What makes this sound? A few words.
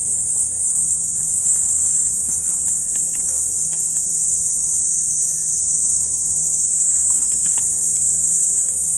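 cicada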